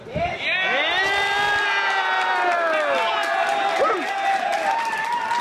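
Spectators in a hall cheering and shouting in a sudden burst about half a second in, with several long, held yells overlapping. It is the crowd's reaction to a flying armbar submission.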